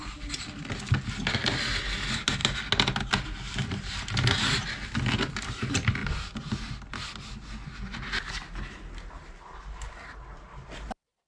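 Leather being rubbed with a wooden tool and then handled and flexed, a dense scratching and scraping with many small clicks. The sound cuts off suddenly near the end.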